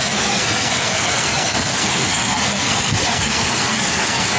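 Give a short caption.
Torrential rain falling steadily, a dense even hiss, with water running across a flooded paved courtyard.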